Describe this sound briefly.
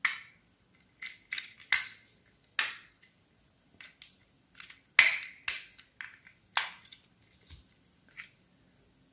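Plastic clicks, snaps and short scrapes from a quartz clock movement's case being pried open with a flat metal tool, scattered and irregular.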